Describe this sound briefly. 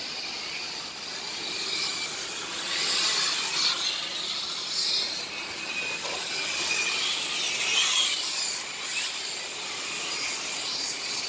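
Radio-controlled model racing trucks lapping the track: a high-pitched whine that rises and falls as the trucks accelerate and pass, over tyre noise.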